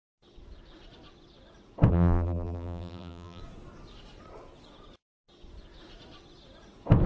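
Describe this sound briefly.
Distant bomb explosions: a sharp thud.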